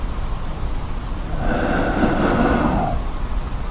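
A person's single slow breath close to the microphone, about a second and a half long, near the middle of a quiet stretch.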